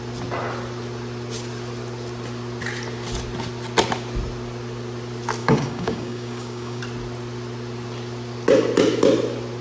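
A glass jar and a plastic bowl clicking and knocking as they are handled while a bee sample is sieved: a few scattered knocks, then three sharp knocks close together near the end. A steady low electrical hum runs underneath.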